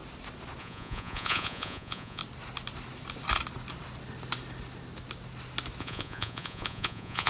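Metal clasp purse frame and its hoop handle clicking and rattling in the hands as a darning needle and yarn are worked through the frame's holes: scattered light clicks with a couple of short rustling scrapes.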